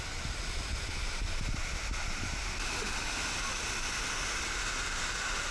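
Steady rush of water pouring over a dam waterfall: a constant hissing wash that grows a little brighter about halfway through.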